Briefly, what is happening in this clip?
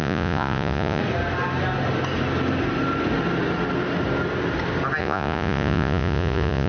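A steady low mechanical hum, like a running motor, under intermittent voices.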